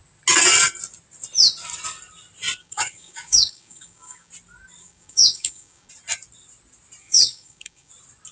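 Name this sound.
bird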